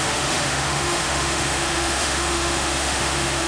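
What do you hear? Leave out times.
Komatsu PC160LC hydraulic excavator's diesel engine running steadily under load.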